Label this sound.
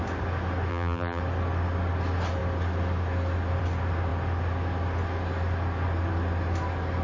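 diesel engine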